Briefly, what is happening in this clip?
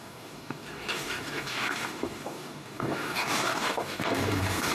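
A fold-out paper catalogue being handled and refolded.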